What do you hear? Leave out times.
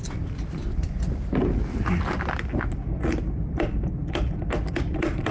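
Key working in a newly fitted ignition switch lock on a Benelli scooter's plastic front panel: a few soft knocks.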